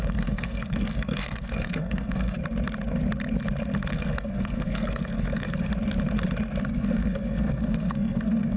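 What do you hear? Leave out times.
Mountain bike rolling downhill over a rough dirt and gravel track: a loud, steady rumble of tyre and frame vibration mixed with wind buffeting on the action camera's microphone.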